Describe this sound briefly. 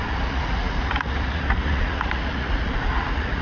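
Wind rushing over a bike-mounted camera microphone and a steady whirring of bicycle tyres rolling on a snowy, icy cycle lane.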